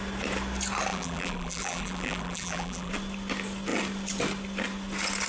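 Freezer frost being chewed close to the microphone: soft, irregular crisp crunches every half second or so, over a steady low hum.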